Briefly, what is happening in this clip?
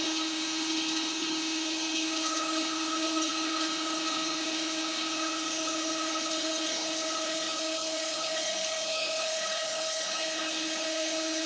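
Trim-router spindle on a Shapeoko CNC machine running at a steady high whine while its bit mills a truss rod channel in a wooden guitar neck blank.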